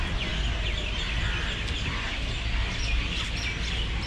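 A crowd of small birds chirping in the trees, a dense overlapping mix of short, high chirps, over a low steady rumble.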